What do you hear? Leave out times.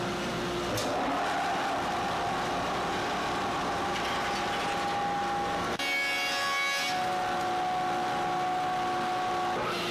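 Shop machinery running steadily: a thickness planer and its dust collector, a constant motor hum with several sustained tones that shifts in character a few times.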